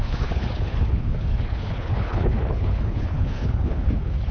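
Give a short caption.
Strong wind buffeting the microphone with a heavy low rumble, over the rushing hiss of water spraying off the hull and outrigger floats of a Hobie Tandem Island sailing kayak moving fast through choppy waves.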